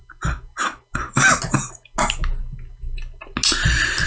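A few irregularly spaced computer mouse clicks, the sharpest about three and a half seconds in.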